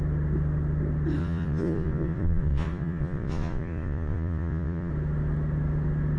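A steady low hum, with a few faint clicks and knocks between about one and a half and three and a half seconds in.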